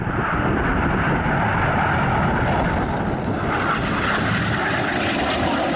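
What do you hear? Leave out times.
Red Arrows BAE Systems Hawk jets, each powered by a single Rolls-Royce Turbomeca Adour turbofan, passing in display flight.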